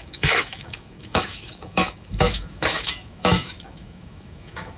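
Hands working raw chicken pieces through a thick yogurt-and-spice marinade paste: a string of short, wet squelches and soft knocks, about one or two a second, dying away near the end.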